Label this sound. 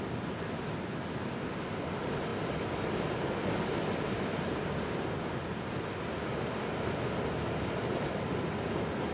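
sea ambience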